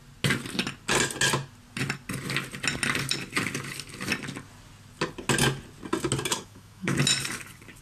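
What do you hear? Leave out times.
Ice cubes clattering and clinking inside the clear plastic feed chute of an electric mandoline slicer, with the plastic pusher knocking against it, in a series of short irregular rattles. The motor is not yet running.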